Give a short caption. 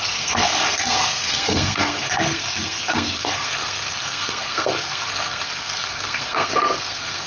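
Garlic and chopped onion sizzling as they sauté in a pot.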